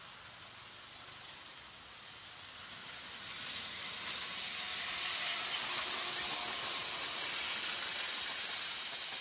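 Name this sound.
train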